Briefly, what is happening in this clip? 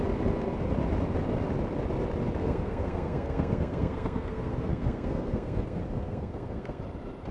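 Motorcycle riding at road speed: a steady engine drone mixed with wind noise on the bike-mounted camera's microphone.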